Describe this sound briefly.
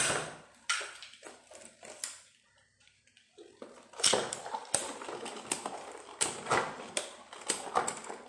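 Two Beyblade Burst tops, Bloody Longinus and Infinite Achilles, battling in a cardboard stadium.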